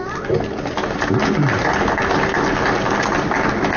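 A small crowd clapping after a speech. The applause builds about a second in and thins out near the end, with a faint steady high-pitched tone running through most of it.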